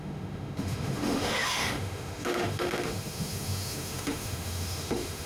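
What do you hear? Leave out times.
A flat metal spatula scrapes across an iron tawa and knocks on it while turning a paratha frying in oil.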